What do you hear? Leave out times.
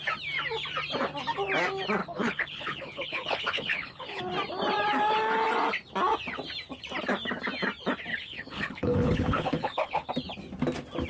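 A flock of chickens clucking, many birds calling over one another.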